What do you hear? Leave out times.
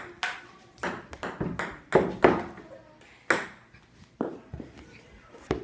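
Table tennis rally.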